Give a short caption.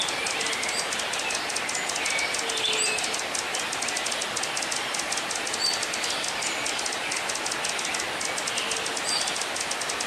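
Forest ambience: scattered short chirps of several birds over a fine, steady high buzz of insects.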